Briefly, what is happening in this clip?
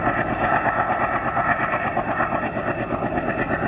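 ALCo-built WDG-3A diesel locomotive's 16-cylinder engine chugging hard, a rapid, even throb that runs on steadily.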